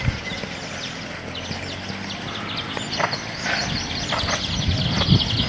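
A ridden horse's hooves thudding softly on a sand arena as it trots and canters. Birds twitter busily in the background, more thickly from about halfway through.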